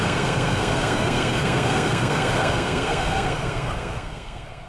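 Electric multiple-unit passenger train running past on the track, a steady running noise that fades out over the last second and a half.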